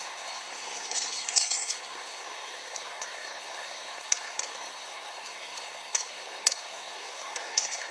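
Metal climbing gear, carabiners and quickdraws, clinking and rattling in a few short bursts over a steady hiss.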